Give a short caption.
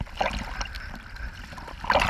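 Sea water splashing and sloshing close up in irregular bursts as a swimmer moves in the water.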